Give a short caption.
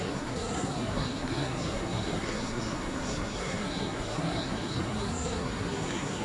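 Steady wind blowing across a barley field.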